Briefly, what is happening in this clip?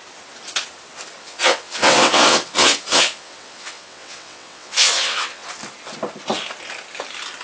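Duct tape being pulled off the roll in several short rips, with rustling and rubbing as it is handled and pressed down.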